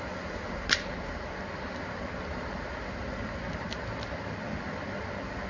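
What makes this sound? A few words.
background noise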